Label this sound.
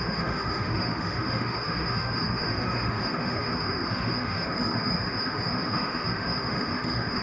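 ship ambience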